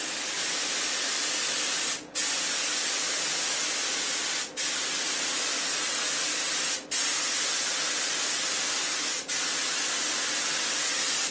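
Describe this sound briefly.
Gravity-feed spray gun on a compressed-air line spraying clear lacquer in passes: a hiss that starts and stops with each pull and release of the trigger.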